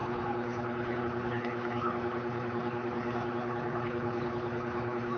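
Portable hanging mini fan running: its small motor and spinning blades give a steady, even hum.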